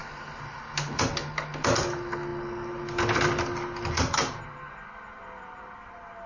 Recording of a Panasonic NV-J30HQ VCR.
pack, recording, vcr, vhs, cassette, retro, tape, loop